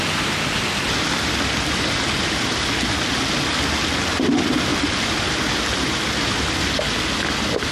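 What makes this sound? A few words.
waterfall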